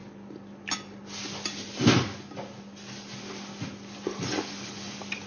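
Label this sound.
spoon and plate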